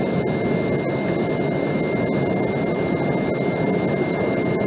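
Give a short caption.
Steady cabin noise of an Embraer ERJ 195 airliner in its climb after takeoff: the sound of its turbofan engines and the airflow, heard inside the cabin, with a thin steady whine above it.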